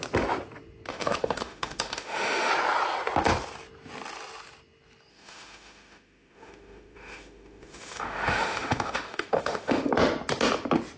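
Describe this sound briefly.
Scattered knocks, clicks and rustling of things being handled, with two longer stretches of rustling.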